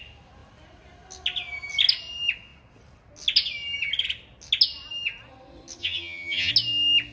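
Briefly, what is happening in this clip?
Caged sâu đầu đỏ songbirds singing against each other.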